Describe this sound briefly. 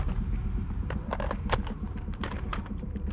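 Toy M16-style blaster firing.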